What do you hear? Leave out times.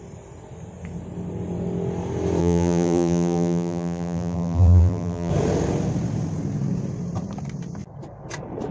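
A motor vehicle's engine running, its pitch rising and falling.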